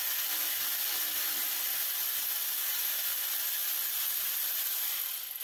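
Powered ratchet running steadily as it spins out the water pump bolts, a loud hissing whir that drops out briefly about five and a half seconds in and picks up again.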